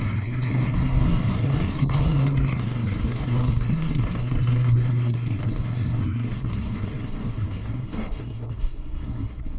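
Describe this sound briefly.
4x4 ATV quad engine running steadily as it drives, towing a log trailer loaded with firewood, with a few light knocks.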